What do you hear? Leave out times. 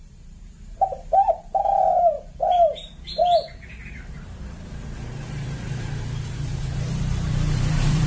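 Spotted dove cooing in repeated phrases of several quick coos, with pauses between phrases.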